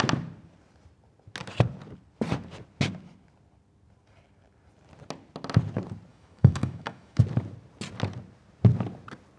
Sound effects > Human sounds and actions
footsteps Logellou1
Footsteps on a wooden floor in the "Paranthoën" big room of the Logelloù artistic center, Penvénan, Bretagne. "Normal" pace, heavy leather shoes. Mono recording, MKH50 / Zoom F8.
feet, footsteps, logellou, parquet, shoes, steps, walk, walking, wood, wooden-floor